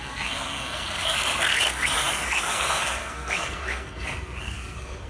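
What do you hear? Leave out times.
ZD Racing Raptors BX-16 1/16-scale RC buggy with a 2435 3300KV brushless motor, driven over gravelly asphalt: the motor whine rises and falls again and again with the throttle, over the hiss of tyres on grit.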